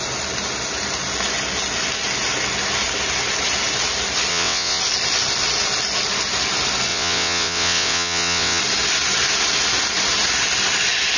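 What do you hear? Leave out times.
Chicken pieces sizzling steadily in hot oil in a stainless steel frying pan.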